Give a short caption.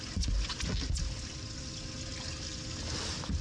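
Water trickling and lapping against a fishing boat's hull, a steady hiss throughout.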